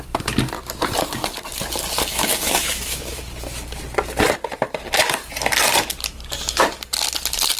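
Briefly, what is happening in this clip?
Foil wrapper of a trading-card pack being torn open and crinkled by hand, a dense crackling that comes and goes in louder spells.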